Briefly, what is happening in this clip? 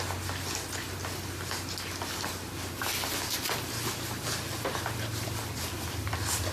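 Three-week-old Siberian husky puppies suckling at their mother: faint, scattered little smacking clicks over a steady low hum.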